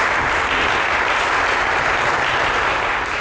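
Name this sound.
audience applause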